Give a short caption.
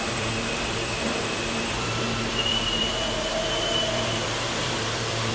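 New York City Subway train pulling into the station: a rumble that grows as it approaches, wheels clattering over the rail joints as it runs in alongside the platform with a high, steady squeal.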